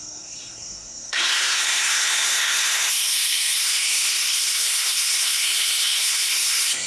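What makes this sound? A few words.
power tool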